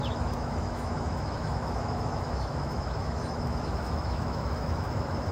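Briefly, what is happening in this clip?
Steady backyard ambience: a continuous high insect trill, cricket-like, over a low background rumble, with scattered short bird chirps throughout.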